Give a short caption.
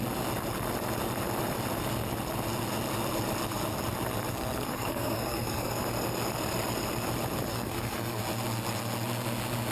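MikroKopter multirotor's brushless motors and EPP1245 propellers buzzing steadily as the copter lifts off and climbs, heard up close from the camera on its frame.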